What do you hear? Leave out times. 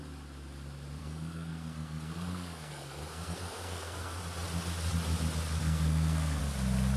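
Off-road 4x4's engine running hard under load through deep mud, with tyres churning and splashing mud and slush.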